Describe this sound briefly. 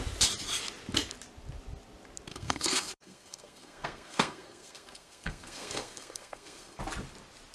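Irregular footsteps crunching and shuffling over debris on old wooden floors, with scattered knocks and rustles.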